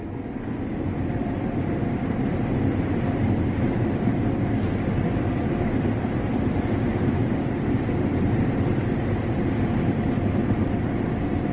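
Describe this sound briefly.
John Deere S770 combine harvesting corn with a 16-row corn head, heard from inside the cab: a steady low drone of engine and threshing under load.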